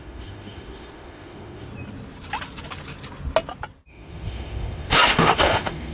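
A Snow Wolf M24 spring airsoft sniper rifle fires a 0.90 g steel BB into a full beer can: a sharp crack of the shot and hit about five seconds in, followed by a quick run of knocks as the punctured can falls over and clatters on the tile floor. A few faint clicks come before it.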